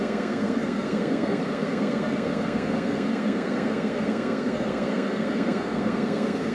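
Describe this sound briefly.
Alkota diesel-fired radiant heater starting up: its blower comes on suddenly and runs with a loud, steady rush of air before the burner flame has lit.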